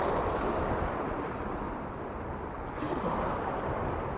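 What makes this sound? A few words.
sea waves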